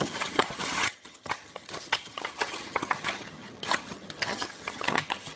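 A sheet of origami paper being folded by hand: irregular crisp crinkles and rustles as the paper is creased and pressed flat along the folds.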